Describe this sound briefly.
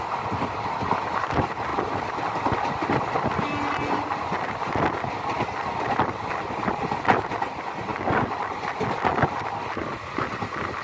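Express passenger train running along the track, heard from on board: a steady rumble and rattle with irregular clacks from the wheels over the rails.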